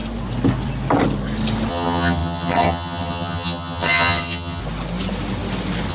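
Metal latches of a leather-covered case clicking open: a few sharp clicks, then a louder ringing metallic clink about three and a half seconds in, over a low steady hum.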